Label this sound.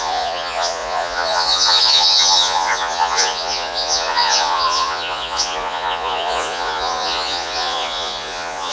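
chicks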